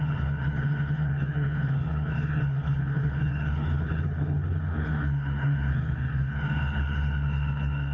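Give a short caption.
Quadcopter's electric motors and propellers whining steadily in flight, heard from the GoPro mounted on the aircraft: a loud low hum under higher tones that waver slightly up and down in pitch.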